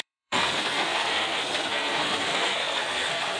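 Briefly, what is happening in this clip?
Heavy rain pouring down in a steady, dense hiss, with three brief dropouts to silence.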